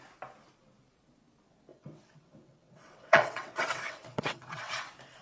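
A serving utensil scraping and clattering against a metal roasting tin: a few faint clicks, then a louder stretch of scraping with two sharp knocks starting about three seconds in.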